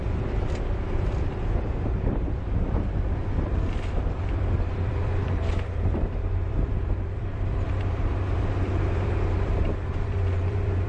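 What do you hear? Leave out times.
Bus engine droning steadily with road noise as the bus drives along, and a few sharp rattling clicks from the bus.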